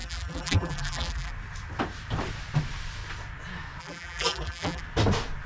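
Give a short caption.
Irregular knocks, scuffs and rustles of someone moving about and handling things, with a low rumble underneath.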